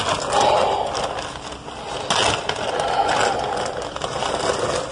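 Plastic bag of dried lavender rustling and crinkling in the hands, with one brief sharp crackle about halfway through.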